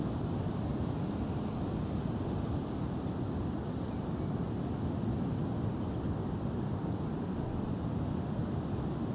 Unnamed Road, Prestatyn, UK - Reed Bed and Dunes, Lower Gronant
Late evening recording between reed beds and dunes at Gronant, Clwyd. Recorded on a Tascam DR-40 using the on-board microphones as a coincident pair with windshield.
9 August